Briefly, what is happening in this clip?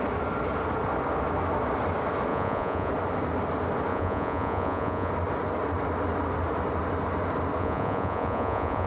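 Steady running noise heard inside an MTR M-Train (Metro-Cammell electric multiple unit) car travelling through a tunnel on the Island Line: a continuous rumble of wheels on rail and the train's drive.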